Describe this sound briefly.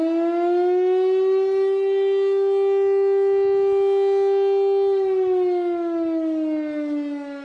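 Federal Signal STL-10 three-phase, single-tone chopper siren sounding an attack signal in a weekly test.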